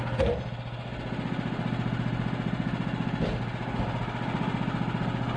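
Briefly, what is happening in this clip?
Woodland Mills HM130MAX bandsaw mill's gas engine running steadily, with a few short knocks.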